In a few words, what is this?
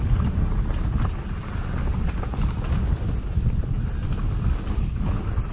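wind noise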